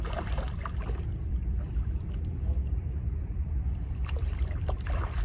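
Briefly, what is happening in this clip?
Water splashing in several short bursts as a hooked wiper (hybrid striped bass) is played close in toward a landing net, over a steady low rumble of wind on the microphone.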